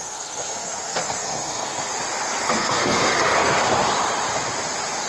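Outdoor ambience: a steady high insect drone, with a broad rushing noise that swells about two and a half seconds in and fades away over the next second or two.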